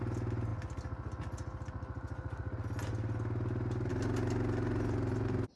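Honda Foreman 450 S four-wheeler's single-cylinder engine running steadily under way, with an even pulse, a little louder in the second half. A few sharp clicks ride over it.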